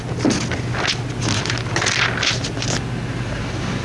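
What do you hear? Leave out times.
Bible pages being turned.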